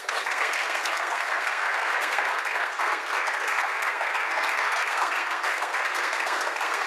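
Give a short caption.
Audience applauding.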